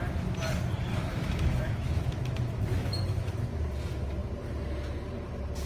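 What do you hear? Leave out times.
Cummins L9 inline-six diesel of a New Flyer XD35 transit bus heard from inside the cabin.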